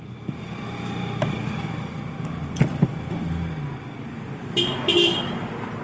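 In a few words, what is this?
screwdriver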